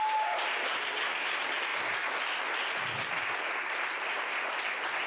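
Theatre audience applauding steadily after a joke, with one brief held high note over the clapping at the start. The applause thins out near the end.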